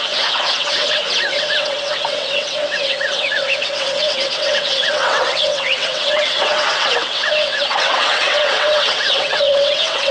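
A chorus of wild birds chirping and calling, with one lower warbling call running on steadily and growing louder in the second half.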